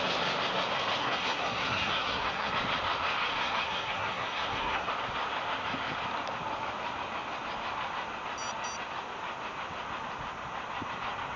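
Long freight train of autorack and intermodal cars rolling away on the rails, a steady wheel-on-rail rumble and hiss that fades slowly as the train recedes.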